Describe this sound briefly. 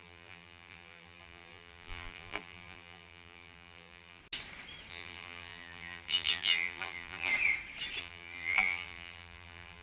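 Small songbirds chirping and twittering in short bursts, with a few sharp clicks among them.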